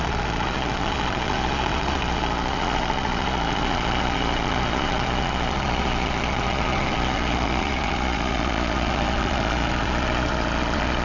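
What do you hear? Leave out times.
John Deere 950 compact tractor's three-cylinder diesel engine running steadily as the tractor is driven.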